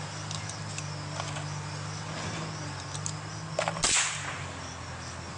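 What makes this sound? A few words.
rifle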